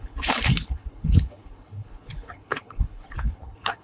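Scattered light clicks and low bumps of hands working at a computer desk. There is a short breathy hiss about half a second in.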